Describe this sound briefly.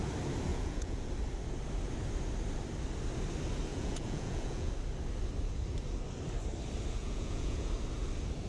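Water pouring over a spillway, a steady rush, with wind buffeting the microphone.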